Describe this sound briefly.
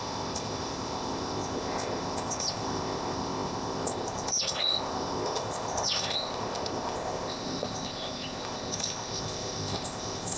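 A small bird giving high, sharp down-slurred call notes, singly or in quick pairs, about a dozen of them spread through the stretch, over steady low background noise.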